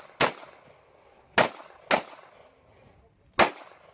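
Handgun fired five times outdoors, in two quick pairs about half a second apart and then a fifth shot near the end, each sharp report trailing off briefly.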